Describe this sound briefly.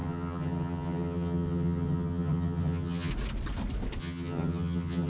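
Volvo 240 rally car's engine heard from inside the cabin.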